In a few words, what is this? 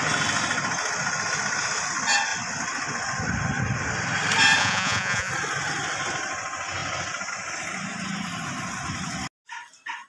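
train and traffic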